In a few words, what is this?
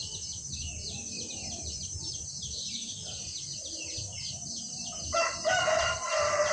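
rooster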